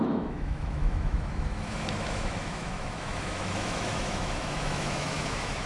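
A car's engine running with a steady low hum and road noise as a sedan drives up to the curb.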